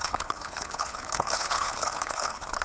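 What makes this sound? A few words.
rain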